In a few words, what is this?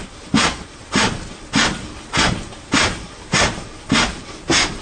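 breathing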